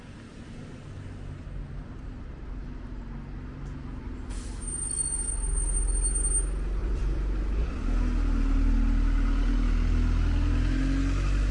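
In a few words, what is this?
traffic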